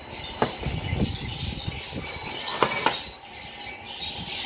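A few sharp clinks of a utensil against a glass or bowl, as the dalgona coffee mixture is beaten by hand, with faint bird chirps behind.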